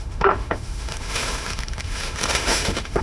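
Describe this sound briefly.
Thin foam packing wrap rustling and crinkling as it is pulled off and bunched up around wooden fir boards, with scattered light knocks and clicks as the boards are handled.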